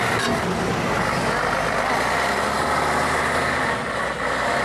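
Double-decker bus's diesel engine running as the bus drives past close by and pulls away, a steady loud engine note with a brief dip about three and a half seconds in.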